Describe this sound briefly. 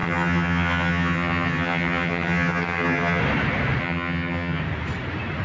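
Steady background vehicle and traffic noise.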